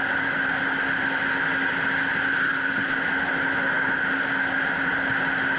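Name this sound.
jet ski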